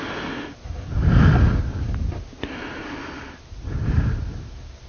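A man's breathing close to the microphone: three noisy breaths, the first the loudest, with a faint click about two and a half seconds in.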